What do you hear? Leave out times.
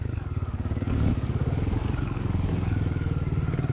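Trials motorcycle engine running close to the helmet camera, ticking over steadily with throttle blips.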